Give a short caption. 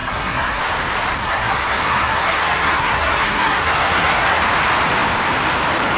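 Steady jet roar of a Boeing 737-800 airliner on final approach.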